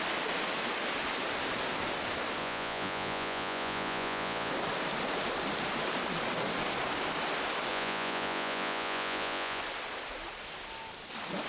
Soundscapes > Nature
SeaShore Wave 3
wave, nature, beach, seashore, sea